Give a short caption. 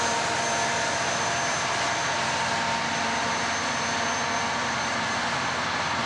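Diesel engines of a crawler bulldozer and AEC Mercury tipper lorries running steadily on an earthmoving site.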